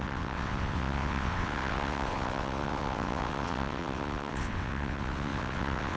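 Steady city street traffic noise of cars running past, with a deep engine rumble for about the first second and a half.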